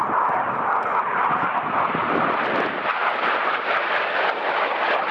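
Jet engines of a five-ship formation of BAE Hawk jets flying past, a loud steady rushing noise that swells at the start.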